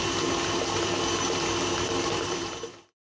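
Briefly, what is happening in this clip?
Stand mixer motor running steadily as it beats cake batter in a stainless steel bowl.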